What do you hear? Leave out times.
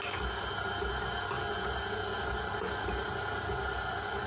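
KitchenAid stand mixer running steadily at a low speed, its beater working cookie dough as flour is spooned in, with a few short clicks of spoon or utensil.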